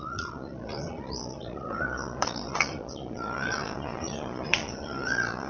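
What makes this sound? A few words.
bird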